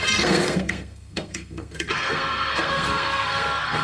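Mechanism of a day-and-night roller blind: a short mechanical rattle and a few clicks. About halfway through, a steady drone of several held tones begins and keeps going.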